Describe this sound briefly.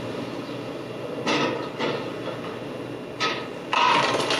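Kitchen utensils and jars being handled: a few short knocks and clinks.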